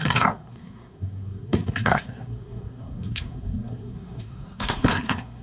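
A few separate light clicks and knocks of small hard stamping supplies being handled and set down on a table, spaced a second or more apart.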